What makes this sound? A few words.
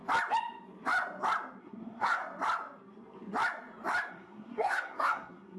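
dog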